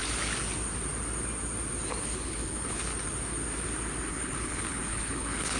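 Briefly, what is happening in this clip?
Steady high-pitched insect drone.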